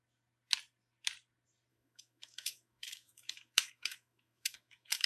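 Computer keyboard typing: about a dozen separate keystrokes at an irregular pace.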